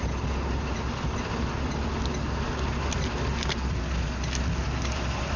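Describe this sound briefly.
Four-wheel-drive jeep driving over a rough gravel track, its engine a steady low rumble under road noise, with scattered rattling clicks.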